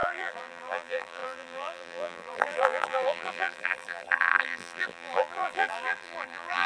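Men's voices talking and calling out over one another, with a louder shout about four seconds in.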